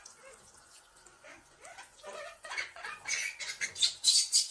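Baby monkey squealing under running shower water: short rising squeaks at first, building into a quick run of loud, shrill shrieks in the last two seconds.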